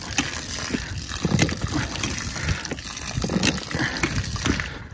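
Water gushing out of the plastic wrapping on a load of pallets and splashing onto the wooden pallets and trailer deck, a steady pour with irregular splashes. The water has collected inside the wrapping.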